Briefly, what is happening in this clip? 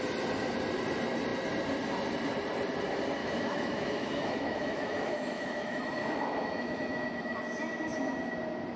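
An E2 series Shinkansen train pulling out and accelerating, its traction motors giving a whine of several tones that rise steadily in pitch as it gathers speed.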